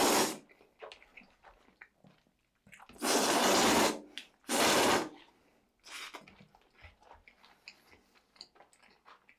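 Jjajangmyeon noodles slurped loudly off chopsticks: three long slurps, the second and third close together, then soft wet chewing clicks.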